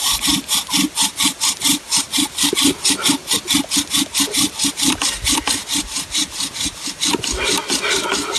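Bow drill at work: a cottonwood spindle spun by a bow against a cottonwood fireboard, giving a rasping wood-on-wood friction sound with each back-and-forth stroke of the bow, about four to five strokes a second in a steady rhythm.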